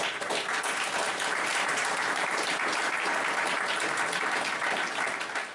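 Audience applauding: many hands clapping steadily for several seconds, then cutting off suddenly near the end.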